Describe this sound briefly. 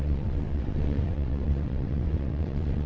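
Steady low rumble of a car driving, heard inside the cabin: engine and tyre noise on wet pavement.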